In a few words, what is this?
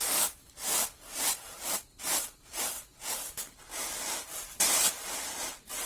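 winnowing tray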